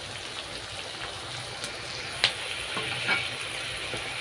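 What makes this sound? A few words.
frying onions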